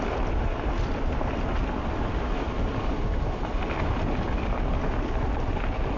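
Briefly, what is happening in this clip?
Steady wind noise buffeting the microphone, with low rumble, from riding a fat-tire e-bike along a trail.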